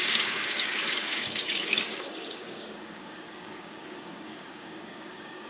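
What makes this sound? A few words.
water tap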